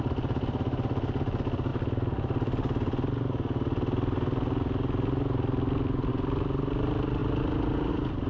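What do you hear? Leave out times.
Motorcycle engine running steadily while under way, its note drifting gently up and down with the throttle.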